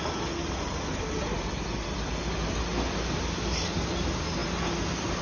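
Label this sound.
diesel engine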